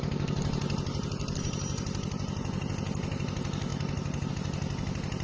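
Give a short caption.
Engine-driven water pump running steadily, with a low hum and a rapid pulsing, while it pumps floodwater out.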